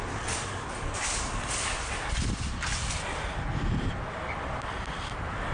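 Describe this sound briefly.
Freestyle inline skate wheels rolling on rough asphalt.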